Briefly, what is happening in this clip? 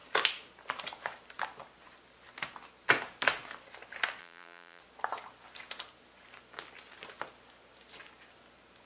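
Slime being squeezed, stretched and kneaded by hand, giving irregular wet squelches with sharp little pops and clicks as trapped air bursts.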